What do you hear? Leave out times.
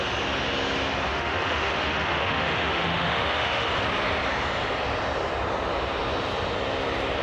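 Boeing 737-800's CFM56 turbofan engines running with a loud, steady roar and a few steady low tones.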